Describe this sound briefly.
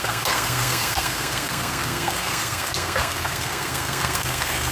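Chopped leafy greens sizzling and frying in a hot pan while a spatula stirs them, with scattered light clicks of the spatula against the pan.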